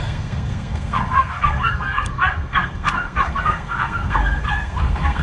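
Birds calling in a rapid, irregular chatter of short squawks, starting about a second in, over a low steady rumble.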